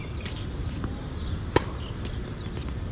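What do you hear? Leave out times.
Tennis rally.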